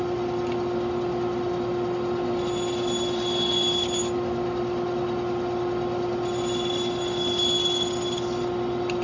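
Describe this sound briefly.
Small benchtop table saw running and cutting pallet-wood boards.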